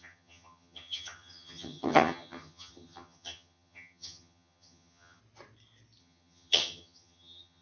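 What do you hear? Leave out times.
Close-up mukbang eating sounds: wet smacking and chewing of a sauce-dipped boiled egg, with scattered clicks and scrapes from a wooden spoon and the egg in a glass bowl of sauce. The sounds come in short bursts.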